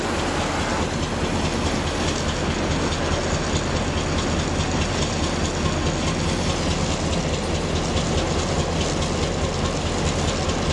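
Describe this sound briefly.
Three EMD diesel locomotives running in multiple, their engines droning steadily at low speed, with wheels clattering over the yard's rail joints as they roll through.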